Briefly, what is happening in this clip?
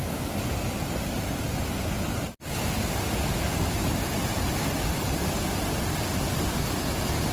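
Whitewater river rapids and waterfall.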